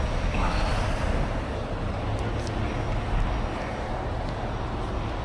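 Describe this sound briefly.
Steady engine and road noise of freeway traffic and the heavy tow truck alongside.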